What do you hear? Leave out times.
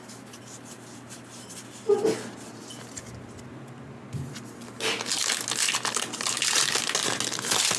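Foil wrapper of a Pokémon 151 booster pack crinkling and tearing as it is ripped open by hand.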